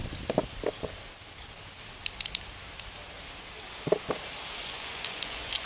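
Small clicks and taps from handling the exposed gears and plates of an opened Sougayilang Thunder LS40R overhead fishing reel. There are a few clicks about half a second in and again about three and a half seconds in, with fainter sharp ticks between them.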